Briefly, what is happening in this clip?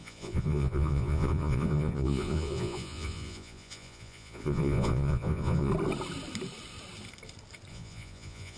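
Scuba diver breathing through a regulator underwater. Each breath is a short hiss on the inhale.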